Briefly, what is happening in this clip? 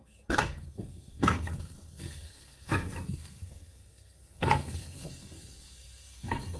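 Potatoes being put into a metal cooking pot.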